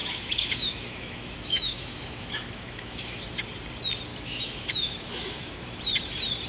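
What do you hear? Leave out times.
Wild birds calling at an African watering hole.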